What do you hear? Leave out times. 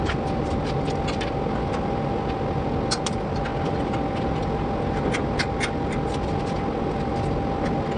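Steady shop hum with a constant faint tone, broken by scattered clicks and knocks of tools and sheet metal being handled.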